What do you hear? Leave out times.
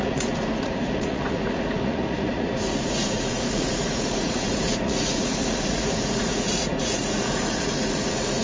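Airbrush spraying automotive 2K clear coat in long hissing passes, the final wet coat.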